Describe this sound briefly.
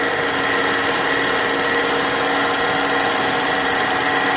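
Film projector running: a steady mechanical whir and hum with a constant hiss, unchanging throughout.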